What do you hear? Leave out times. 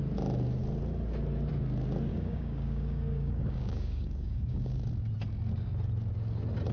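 Off-road vehicle engine running at low, varying throttle as it crawls over rock.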